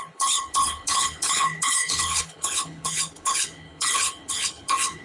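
A metal spoon clinking and scraping against a small tadka pan as the tempering is knocked out into a steel bowl of chutney: sharp metallic clinks about three a second, each with a brief ringing tone. The clinks stop about five seconds in.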